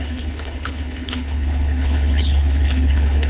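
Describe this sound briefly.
Silicone mold being peeled off a cured resin coaster, with scattered small clicks and crackles as it comes away.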